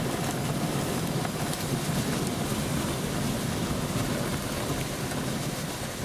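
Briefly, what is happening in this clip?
Hurricane Irene's wind blowing hard and without let-up, a dense low rushing rumble with wind buffeting the microphone, in gusts of around 55 to 70 mph.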